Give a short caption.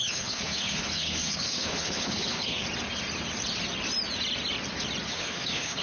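A crowd of caged budgerigars and zebra finches chirping and chattering without a break.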